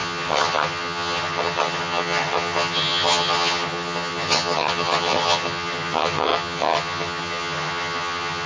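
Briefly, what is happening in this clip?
Small clicks and scrapes of a plastic control horn and hands working against a painted foam-board aileron as the horn is fitted.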